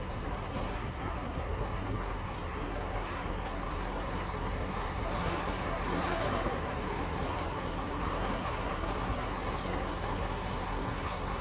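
Scania truck under way, its engine and road noise running steadily; the sound swells slightly about five and a half seconds in.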